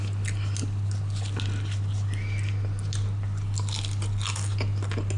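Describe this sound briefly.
Close-up chewing and crunching of crispy fried fast food: irregular crisp crunches and mouth clicks, over a steady low hum.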